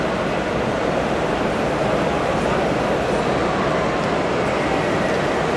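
Steady din of a busy exhibition hall, with many people's voices blending into continuous background chatter.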